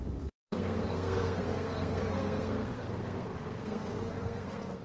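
Bees buzzing in a steady, droning hum that starts after a brief dropout about half a second in and fades out near the end.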